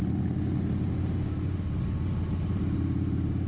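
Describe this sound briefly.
Cruiser motorcycle engine running steadily at road speed, a continuous low drone over wind and road noise.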